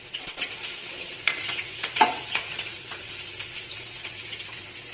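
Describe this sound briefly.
Chopped green chillies and cumin seeds sizzling and crackling in hot oil, with many small pops that ease off slowly.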